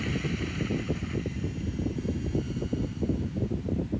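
A loud, steady low rumbling noise with a faint high hiss above it.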